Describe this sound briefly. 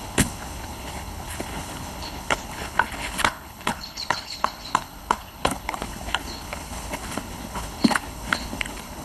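Bushcraft knife working dry sticks, struck through with a wooden baton and carving.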